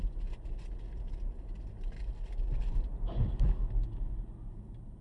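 Car driving, heard from inside the cabin: a steady low rumble of road and engine noise, with a louder swell of noise about three seconds in.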